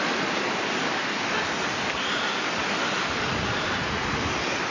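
Steady rush of a river flowing below, with wind buffeting the microphone for about a second past the middle.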